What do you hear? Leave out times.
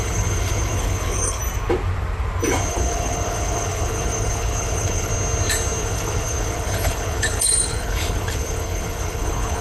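Nargesa CC90 tube bender running as it bends 1-inch square aluminium tubing.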